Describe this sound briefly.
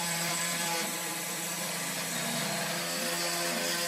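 A Sainsmart 3018 PROVer desktop CNC router running, its spindle motor giving a steady hum with a few small changes in tone as a 1.4 mm bit carves a wooden log slice.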